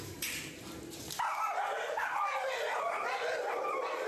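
Kennel dogs barking and yipping excitedly, a dense, loud, overlapping run of calls. Before it, a low steady hum cuts off abruptly about one and a half seconds in.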